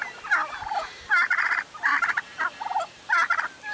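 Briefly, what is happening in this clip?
Wild turkeys calling close by, a continuous string of short, rapid calls.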